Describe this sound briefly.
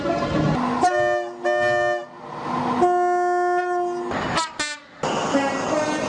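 British train two-tone air horns sounding in a rapid series of short blasts from several different trains, one clip after another, each often stepping between a higher and a lower note.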